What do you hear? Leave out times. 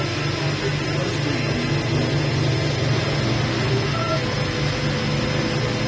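Cetus 3D printer running: its stepper motors whine in short tones that change pitch as the head moves, over a steady low hum.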